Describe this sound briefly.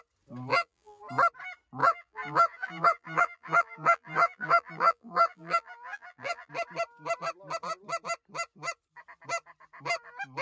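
White-fronted goose (specklebelly) calling.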